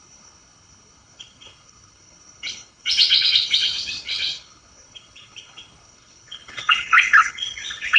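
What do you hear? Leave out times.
Stripe-throated bulbul calling in three bouts of short, bubbly phrases, with a harsher chattering burst between them.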